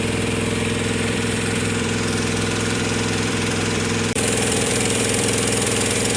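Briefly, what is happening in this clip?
Motorboat engine running steadily under way, with a high hiss over it. Its tone jumps abruptly a few times.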